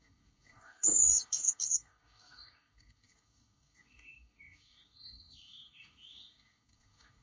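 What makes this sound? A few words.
hanging parrot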